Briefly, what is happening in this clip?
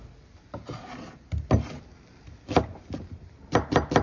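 Knife chopping on a wooden cutting board: a few single cuts.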